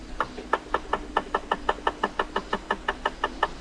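A rapid, even run of about twenty computer mouse clicks, roughly six a second, as a PDF is paged back through, over a faint steady hum.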